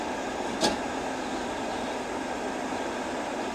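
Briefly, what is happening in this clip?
Steady whooshing background noise, with a few faint clicks.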